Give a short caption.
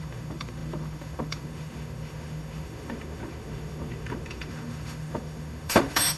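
Metal parts of a small motor and pneumatic slide assembly clinking and knocking on a metal plate as they are handled and fitted by hand.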